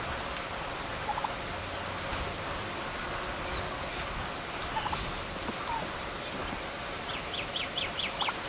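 Gould's wild turkey gobbling once near the end, a quick rattling run of notes lasting about a second. A few short high calls are heard earlier.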